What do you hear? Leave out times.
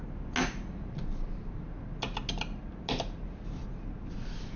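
A few scattered keystrokes on a Jelly Epoch SE mechanical keyboard with lubed Raed 1.5 switches and GMK keycaps.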